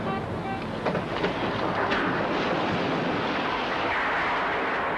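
A tall industrial chimney stack, felled with explosives, crashing into the ground. There are a couple of sharp cracks about a second in, then a long, dense crashing noise of breaking masonry and debris.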